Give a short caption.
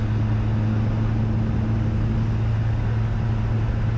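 Yamaha FJR1300's inline-four engine running under way over a steady rush of wind noise.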